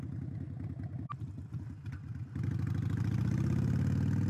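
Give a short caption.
The 883 cc V-twin engine of a 2017 Harley-Davidson Iron 883 Sportster in Stage 1 tune with Vance & Hines Shortshots exhaust, heard riding.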